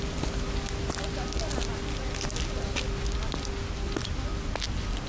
Plänterwald, Berlin, Germany - lapping waves, concrete wall, wind, walking
river Spree
Sonopoetic paths Berlin
6 September, 16:55